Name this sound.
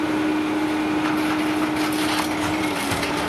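garbage truck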